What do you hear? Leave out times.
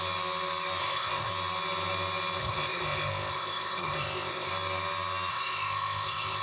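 Multirotor drone's electric motors and propellers running with a steady buzzing hum, the pitch wavering slightly as the drone climbs.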